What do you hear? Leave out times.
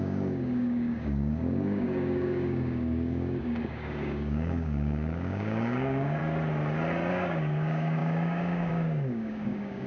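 Off-road truck engine revving up and down again and again as the truck works through deep snow.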